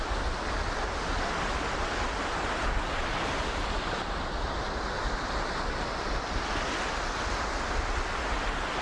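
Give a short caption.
Black Sea surf washing steadily on the shore, with wind buffeting the microphone in a low rumble.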